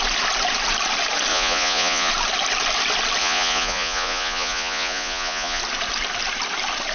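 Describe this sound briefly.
Aquarium water trickling steadily, a soft continuous splashing of moving water.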